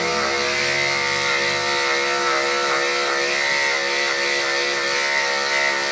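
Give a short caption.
Electric pet grooming clippers running steadily, a constant motor hum as they shave a dog's coat.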